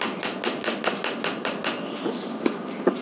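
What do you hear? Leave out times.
A stainless steel mesh sieve of flour and cocoa being tapped and shaken to sift the powder through.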